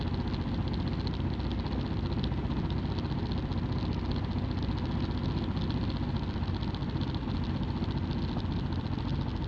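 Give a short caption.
Motorcycle engine running steadily while riding at road speed, with an even rush of wind and road noise over the bike-mounted camera.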